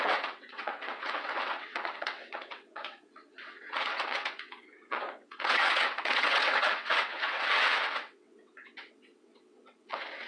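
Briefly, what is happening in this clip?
Rustling and crinkling of packaging as boxes and bags are packed into a fabric shopping-cart bag, in several bursts with a couple of sharp knocks.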